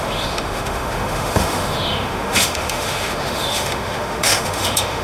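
Garden digging fork driven into and turning over clumpy soil, a few separate crunching strikes of the tines and clods. Small birds chirp now and then in the background.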